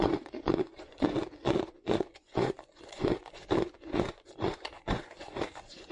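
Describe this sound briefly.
Close-miked crunching of hard ice pieces being bitten and chewed.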